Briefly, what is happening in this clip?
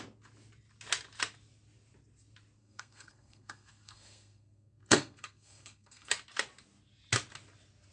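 Sharp plastic clicks and clacks from toy blasters being handled and worked, their mechanisms snapping at irregular intervals.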